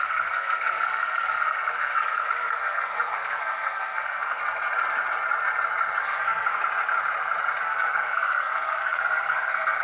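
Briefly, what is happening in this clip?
Model railway train running on the layout track.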